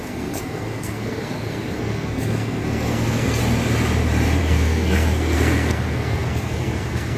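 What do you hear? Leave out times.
Street traffic.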